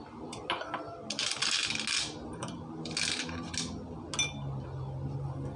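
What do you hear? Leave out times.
Glassware and a steel ladle clinking and knocking against a bowl and the countertop as they are handled.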